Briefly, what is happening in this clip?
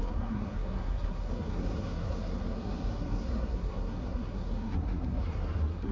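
Excavator diesel engine and hydraulics running under load, heard from inside the cab.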